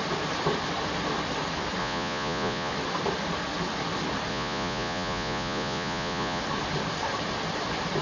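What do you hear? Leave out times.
Steady rain hiss during a thunderstorm.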